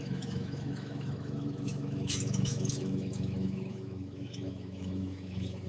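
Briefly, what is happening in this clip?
Sidewalk chalk scraping in short, scratchy strokes on an asphalt driveway, faint.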